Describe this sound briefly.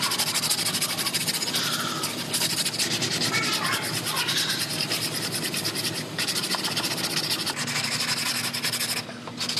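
Hand sanding of body filler on a car's steel rocker panel with a long sanding block: a steady, rapid scratchy rasp of sandpaper strokes.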